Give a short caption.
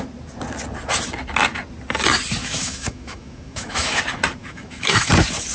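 A K-pop album's packaging and paper contents being handled: faint, irregular rustles, scrapes and light taps of paper and card.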